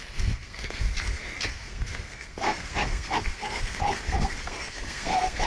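Footsteps on a dusty dirt path, with a run of short, clipped calls, about three a second, over the second half.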